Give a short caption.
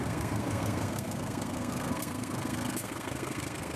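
Diesel locomotive hauling a passenger train, its engine droning.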